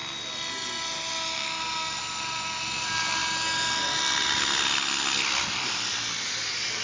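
Mikado Logo 600 electric radio-controlled helicopter in flight: a steady multi-tone whine with a broad rush under it. It grows louder about three and a half to four and a half seconds in as the helicopter comes low, and the whine fades near the end.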